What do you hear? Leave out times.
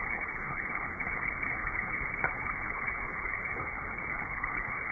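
Steady rushing whir of a huge swarm of Mexican free-tailed bats flying out of the cave, with many faint ticks and chirps scattered through it. The audio is slowed down with the slow-motion footage, so it sounds low and muffled.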